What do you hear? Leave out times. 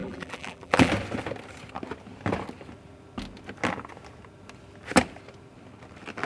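Cardboard food boxes and bagged packages set down and slid into plastic storage baskets: a run of irregular sharp knocks and taps.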